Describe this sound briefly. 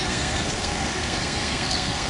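Pondside ambience.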